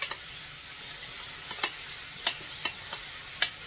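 A spoon clicking and tapping against plastic meal trays and a container while mixed vegetables are spooned out: about ten sharp, irregular clicks. Under them is a faint steady sizzle of ground beef frying in a skillet.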